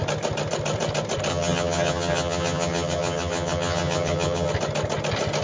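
Domestic electric sewing machine running steadily, sewing a zigzag stitch through layered cotton and batting, its needle going in a fast, even rhythm. A brief low thud comes about two seconds in.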